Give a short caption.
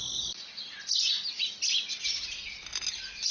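Birds chirping in many short calls, after a steady high-pitched tone broken by two sharp clicks.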